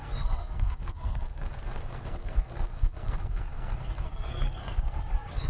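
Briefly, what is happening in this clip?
Heavy wind and vehicle rumble on the microphone of a camera tracking a cyclist along the road.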